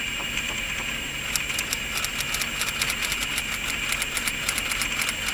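Nitinol wire heat engine running, its wheel turning as the wire loops pass through the water tray. A dense run of irregular light clicks starts about one and a half seconds in, over a steady high hiss.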